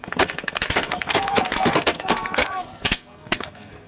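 Automatic gunfire: rapid bursts of sharp shots for about two and a half seconds, then two single shots near the end.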